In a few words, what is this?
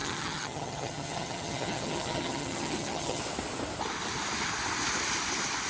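water splashing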